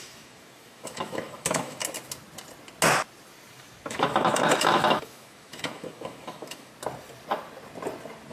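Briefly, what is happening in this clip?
Plastic LEGO bricks being handled and pressed together.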